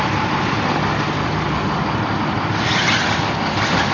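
Mercedes-Benz convertible pulling away at low speed: steady engine and tyre noise over background traffic, with a short hissing burst about three seconds in.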